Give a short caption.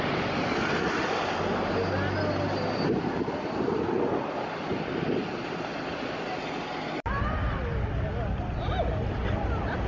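Outdoor street ambience: passing traffic and distant voices.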